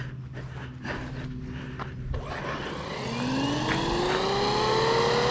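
Castle 1520 1650kv brushless motor in a Traxxas Maxx V2 RC monster truck spinning the wheels up under gentle throttle. The whine starts about halfway through and climbs slowly and steadily in pitch and loudness as the tyres balloon.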